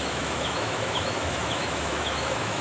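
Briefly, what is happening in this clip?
Steady insect drone in riverside undergrowth.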